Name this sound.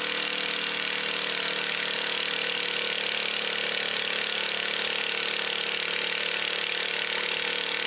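tractor engine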